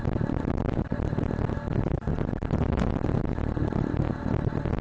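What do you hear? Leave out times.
Motorcycle riding along a road at speed: the engine's low drone under heavy, gusty wind buffeting on the microphone.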